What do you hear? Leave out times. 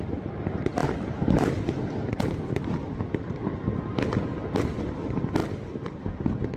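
Many fireworks and firecrackers going off at once across a city.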